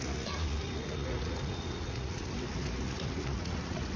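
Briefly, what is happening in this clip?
Chowmein noodles and chopped vegetables frying in a large iron wok: a steady sizzle.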